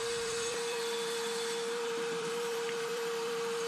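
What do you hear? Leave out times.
Circular saw cutting timber decking boards, its whine wavering in pitch as the blade takes the wood.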